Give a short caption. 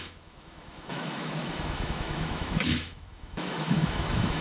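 Anschutz 9015 air rifle shots, heard at the target end.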